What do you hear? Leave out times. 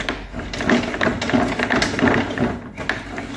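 Blade-height adjustment of a Stanley table saw being cranked to lower the stationary blade into the table.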